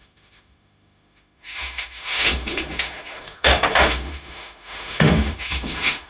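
Rustling handling noise with a few sharp clacks, the loudest about halfway through and again near the end: grooming tools being handled and set down on a hard tiled floor while the dog is held.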